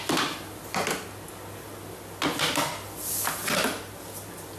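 Clunks and knocks of Thermomix parts being handled: the plastic simmering basket set down on the bench and the stainless steel mixing bowl lifted off its base. The knocks come in two clusters, one in the first second and another from about two and a half to four seconds in, over a steady low hum.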